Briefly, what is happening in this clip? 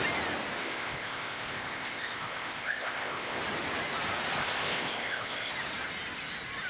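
Surf washing in swells onto a shore.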